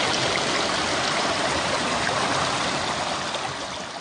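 Stream running with a steady rush of water, fading out near the end.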